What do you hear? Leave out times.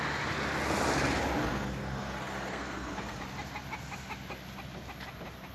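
A motor vehicle passing by.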